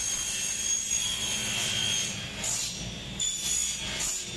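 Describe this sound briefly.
Power saw cutting aluminium window section: a steady motor hum.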